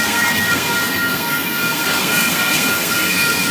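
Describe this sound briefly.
Freight train of covered hopper cars rolling steadily past: a continuous rumble and clatter of steel wheels on rail, with thin, steady high-pitched ringing tones over it.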